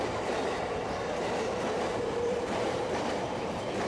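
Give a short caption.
JR East 651 series electric train running through a station without stopping, its wheels clattering over rail joints in a steady stream of clicks as the cars roll past close by.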